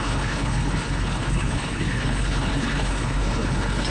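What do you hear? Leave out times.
A diesel engine of the earth-moving machinery runs steadily at low speed.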